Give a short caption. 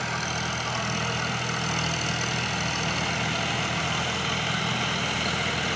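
John Deere 5050D tractor's three-cylinder diesel engine running steadily under load while pulling a rotovator through the soil.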